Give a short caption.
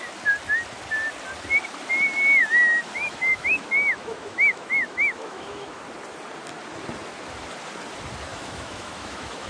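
Shallow river running over stones, a steady rush of water.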